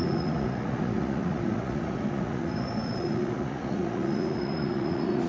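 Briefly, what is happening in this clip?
MTR underground train passing through the station behind platform screen doors: a steady rumble of wheels and running gear with a steady hum. Several brief high-pitched wheel squeals come and go.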